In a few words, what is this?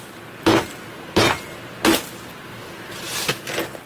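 hammer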